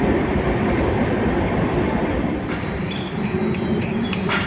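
Steady low rumbling background noise with a few faint clicks and taps.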